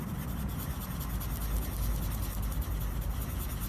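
Winsor & Newton coloured pencil scratching on paper as a blue area is shaded in small repeated strokes, over a low steady rumble.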